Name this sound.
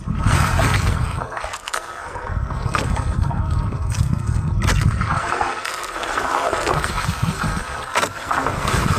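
wind and waves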